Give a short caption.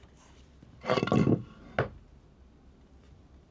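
Masking tape crinkling and tearing as it is pressed onto the corner of a glued-up hardwood cutting board, with hands rubbing and knocking on the wood. There are short rasping bursts.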